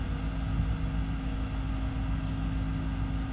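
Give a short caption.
Marina travel lift's engine running steadily as it lowers a 32-foot cruiser, a constant drone with a low rumble underneath.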